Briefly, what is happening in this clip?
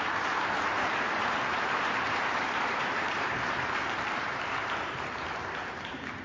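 Audience applauding.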